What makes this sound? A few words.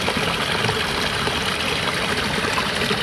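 running water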